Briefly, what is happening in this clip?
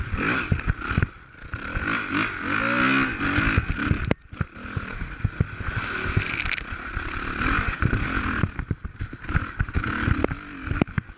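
Suzuki RMX450Z enduro motorcycle's single-cylinder four-stroke engine being ridden off-road, revving up and down under changing throttle, with scraping and clattering from the bike over rough ground.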